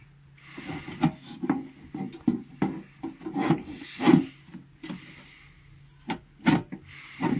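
Clear plastic lid of an electric seed propagator being fitted onto its tray: a run of irregular plastic knocks and clicks with rubbing scrapes between them. The loudest knocks come about halfway through and again near the end.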